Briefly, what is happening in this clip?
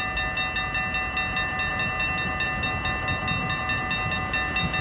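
Dutch level-crossing bells ringing in rapid, even strokes while the barriers are down.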